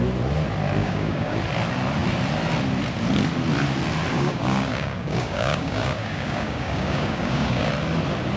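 Race quad (ATV) engine running and revving loudly as the quad is pushed and climbs a steep dirt hill.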